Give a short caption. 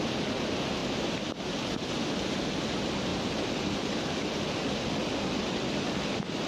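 Waterfall: a steady, even rush of water cascading down close to the microphone.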